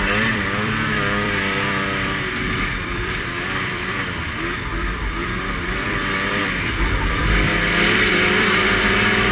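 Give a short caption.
Arctic Cat M8 snowmobile's two-stroke engine running under throttle while ridden across snow.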